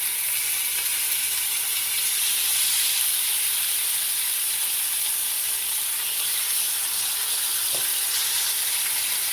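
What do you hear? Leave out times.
Chicken pieces searing skin side down in hot oil in a cast iron skillet.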